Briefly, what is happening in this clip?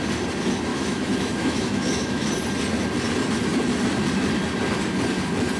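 Freight train gondola cars rolling past on the rails: wheel rumble and clicks with a steady high whine, fading as the train moves away.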